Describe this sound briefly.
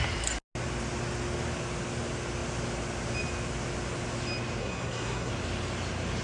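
Short high beeps from a vending machine keypad as its keys are pressed to test the newly installed keypad.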